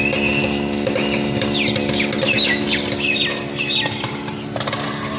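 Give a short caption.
Kettle popcorn machine running with a steady hum, over scattered sharp clicks and pops from the hot kettle as the cook pours from a steel cup.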